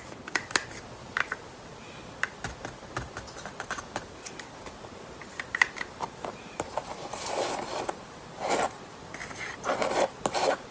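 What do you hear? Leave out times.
Quick, irregular small taps and clicks of a wooden brush handle dabbing acrylic paint dots onto a canvas pad.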